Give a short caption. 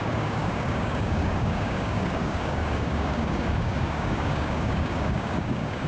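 Rows of vertical fountain jets spraying up and splashing back into their basin: a steady, loud rush of falling water.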